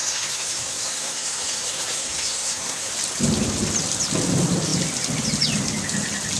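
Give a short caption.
Steady rain falling, a dense hiss of drops on surfaces.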